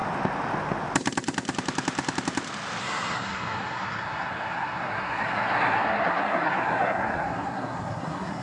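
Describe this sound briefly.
Automatic weapons fire from the vehicles' machine guns.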